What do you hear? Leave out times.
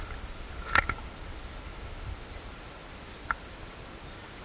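Steady, high-pitched drone of insects in the forest.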